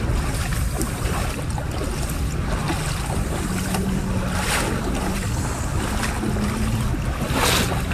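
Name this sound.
footsteps in water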